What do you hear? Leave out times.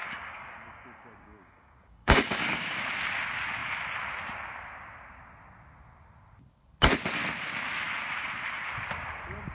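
M1917 Enfield bolt-action rifle firing .30-06.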